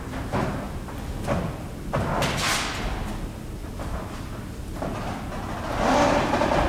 Movements before theater
Ambiance of preparatory movements before a theater rehearsal. 3 people on a creaky linoleum floor, walking. Natural reverb of this quite large yoga room.
ambiance, ambience, background, field-recording, footsteps, movements, noise, people, rehearsal, repetition, theater, walking, yoga